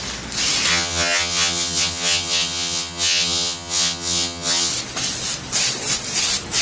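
A paper tissue rubbing over the back of a hand coated in an oily, salty paste: a faint rustle in short, irregular strokes, about two a second.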